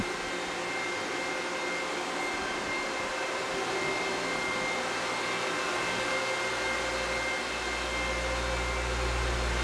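Cooling fans of ASIC crypto miners running: a steady loud rush with a thin high whine. A low rumble joins about six and a half seconds in.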